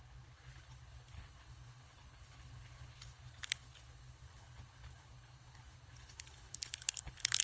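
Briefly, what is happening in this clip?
Senegal parrot biting and tearing at a peanut shell held in its foot.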